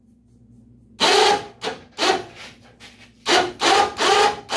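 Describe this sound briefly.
Hand winch cranked in repeated short strokes under load, a rasping metal ratcheting with a squealing creak in each stroke, as its cable hauls a 1951 Chevy pickup cab over.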